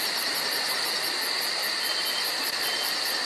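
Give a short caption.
Insects chirping steadily: a fast, even pulse of very high chirps over a steady hiss.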